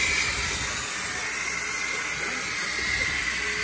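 Small steam locomotive standing and hissing steadily as it lets off steam, slightly louder in the first second.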